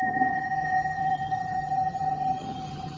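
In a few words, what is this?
bell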